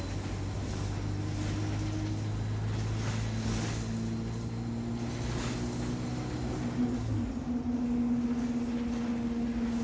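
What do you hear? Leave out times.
ADL Enviro 200 single-deck bus heard from on board, its diesel engine and gearbox running under way. The engine note steps through a series of gear changes as the bus pulls away.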